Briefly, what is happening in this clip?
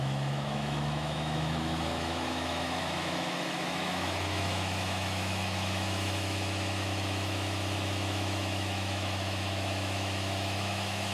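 Drag-racing funny truck's engine running at low revs.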